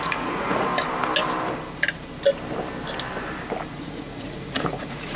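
A man drinking from a glass: soft gulping and swallowing, heard as a few short clicks, with a louder sound near the end.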